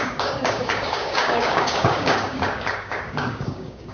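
A group of people applauding, a dense patter of hand claps that dies away near the end.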